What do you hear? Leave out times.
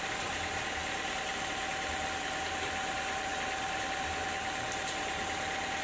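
Band sawmill running steadily.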